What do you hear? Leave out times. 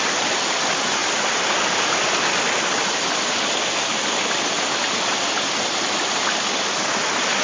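Mountain stream and small waterfall rushing over rocks.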